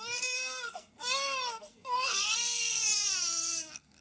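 Newborn baby crying in three long wails, each breaking off for a breath. He has just had a small procedure on the underside of his tongue.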